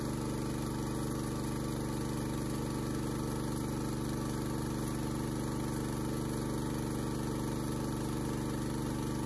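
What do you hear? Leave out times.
Small Robin petrol engine running steadily as it drives a water pump for gold sluicing.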